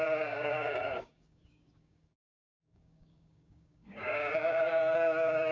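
Sheep bleating: a long, wavering bleat that ends about a second in, then a second long bleat starting about three and a half seconds in.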